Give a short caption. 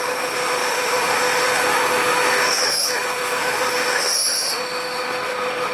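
Bridgeport milling machine running a 3/8-inch end mill through steel tubing, the table advanced by a power feed.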